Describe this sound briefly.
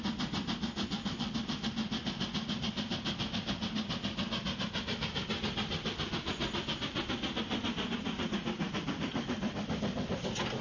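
Model train running past on its track: rapid clicking of the wheels over the rail joints over a steady low hum, continuous and fairly loud.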